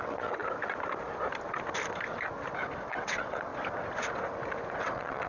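A wet sponge scrubbing a bicycle's rear wheel rim and spokes: irregular rubbing with scattered sharp clicks, no steady rhythm.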